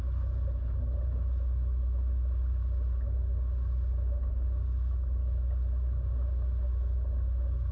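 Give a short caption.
Motorboat under way, its engine running steadily with a deep, unbroken rumble and water rushing along the hull.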